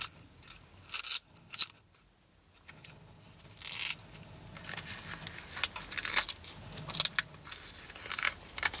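Plastic wrap crinkling and a stiff shell of PVA-glued book paper and gauze crackling as the wrap is worked loose and pulled out from inside it. First a few separate rustles, then near-continuous crackling in the second half.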